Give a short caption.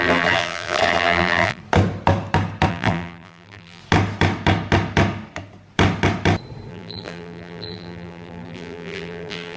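Hand-held immersion blender running in a tall beaker, puréeing ginger and shallots with olive oil, its motor pitch wavering as it works through the paste.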